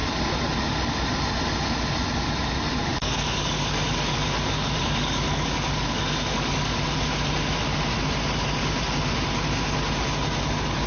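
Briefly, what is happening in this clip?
Heavy diesel fire-truck engines idling steadily, a loud continuous low drone.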